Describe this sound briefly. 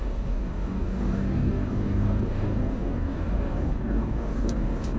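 Car on the move: steady low rumble of engine and road noise.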